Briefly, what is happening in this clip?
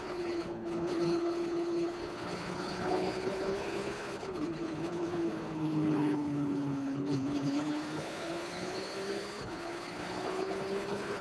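Porsche 991.2 GT3 Cup race car's flat-six engine at high revs, heard from inside the cockpit. The note climbs through each gear and drops sharply at each shift, with several up- and downshifts.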